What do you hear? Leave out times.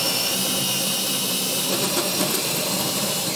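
Cordless drill driving a 2-inch Hole Dozer hole saw through a truck bed's spray-in liner and steel bed wall.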